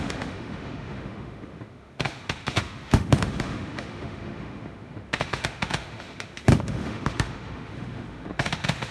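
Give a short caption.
Aerial fireworks display.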